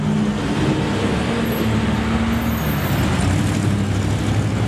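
Rat rod roadster's engine running as the car drives slowly past, a low steady note that shifts a little in pitch, over street traffic.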